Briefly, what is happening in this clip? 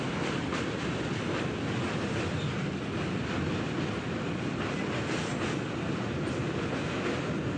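Express passenger train running across a steel truss bridge, heard from an open coach doorway: a steady rumble with the clatter of wheels on the rails.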